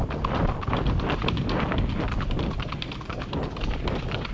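Hoofbeats of horses moving at speed on a dirt track, a quick run of strikes, with wind rumbling on the microphone.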